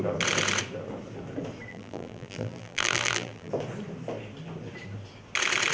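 Camera shutters firing in short rapid bursts, three times about two and a half seconds apart, over a low murmur of voices in the room.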